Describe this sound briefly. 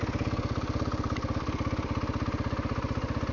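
Yamaha WR250F dirt bike's four-stroke single-cylinder engine running while riding a rough trail, the revs rising and falling repeatedly.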